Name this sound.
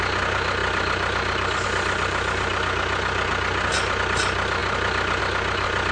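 tractor engine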